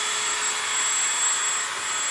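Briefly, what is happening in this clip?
Loud, steady machine noise from work being done in the room: a hiss with a thin high whine over it, its level swaying slightly.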